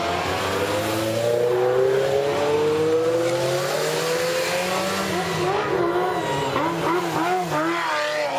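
Ferrari sports car engines passing close by, one accelerating with a steadily rising pitch. About halfway through, an engine is revved up and down in quick blips.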